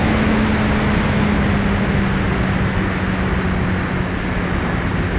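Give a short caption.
Electric motor and propeller of a Max-Thrust Lightning 1500 RC powered glider humming over a loud, steady rush of wind on the onboard camera.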